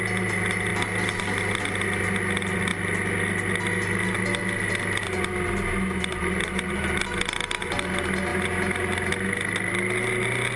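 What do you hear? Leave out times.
Trail motorcycle engine running steadily at cruising speed on a dirt track, picked up by a camera mounted on the bike.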